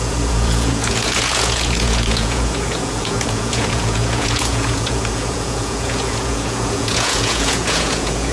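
Packaging crinkling as it is handled, in a few scattered bursts with a sharper one near the end, over a steady low hum.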